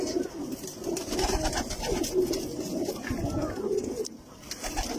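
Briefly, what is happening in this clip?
A flock of domestic pigeons, Iraqi reds among them, cooing together in overlapping low coos.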